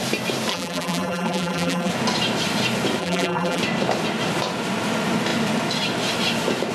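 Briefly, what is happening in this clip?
Fried rice being stir-fried in a wok over a high gas burner.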